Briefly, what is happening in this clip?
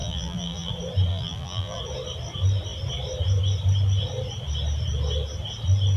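Crickets chirping in a steady, rapid, high-pitched pulsing trill. Low muffled rumbles on the microphone come and go over it.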